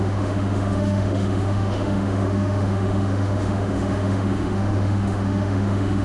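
Steady electrical hum, a buzz of evenly spaced low tones that holds level throughout, with a few faint marker strokes on a whiteboard.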